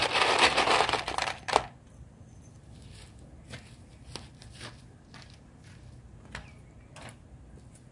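Clear plastic greenhouse sheeting crinkling for about two seconds as it is handled, ending in a sharp click, followed by faint scattered clicks.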